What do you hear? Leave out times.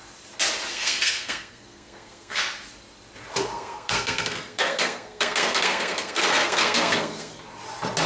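Metal toaster-oven wire rack and baking pan being handled.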